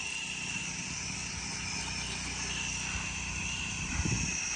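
Pressure washer spray gun firing a steady jet of rinse water with a continuous hiss, over the steady low drone of the pressure washer's engine.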